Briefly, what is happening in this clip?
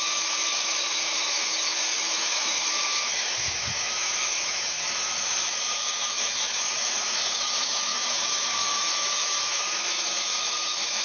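Angle grinder grinding steel, a continuous high whine over a strong hiss, its pitch wavering slightly.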